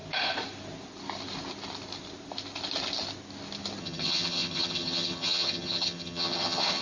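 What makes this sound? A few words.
plastic wrap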